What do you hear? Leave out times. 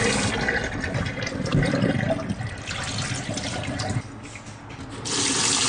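Tap water running into a sink in three spells.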